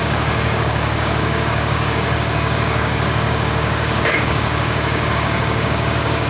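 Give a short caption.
Scrap car shell baler's hydraulic power unit running with a steady drone while its grab arm works.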